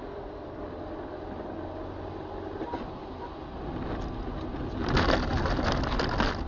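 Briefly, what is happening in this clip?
Steady low vehicle rumble.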